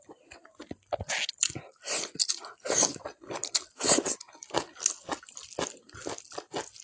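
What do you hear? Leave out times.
Close-miked chewing of a handful of rice and bharta with a crisp fried topping, eaten by hand: irregular sharp crunches and wet mouth clicks.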